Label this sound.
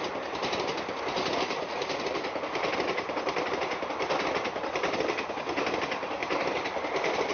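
train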